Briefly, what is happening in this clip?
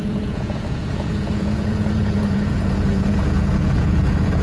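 6.7 L Cummins inline-six turbo diesel in a Ram pickup idling steadily, growing louder as it is approached.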